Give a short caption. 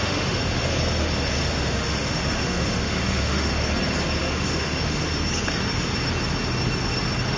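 Steady outdoor background noise with a low rumble and two faint, steady high-pitched tones.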